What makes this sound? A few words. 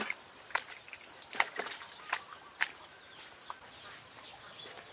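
clicks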